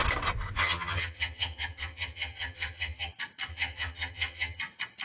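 A few light metal clicks and scrapes, then from about a second in a rapid, very even ticking, about five ticks a second, that does not let up.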